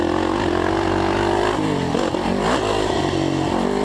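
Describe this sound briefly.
2007 Yamaha YFZ450 quad's single-cylinder four-stroke engine running hard on a dirt track. It is heard close up from the onboard camera.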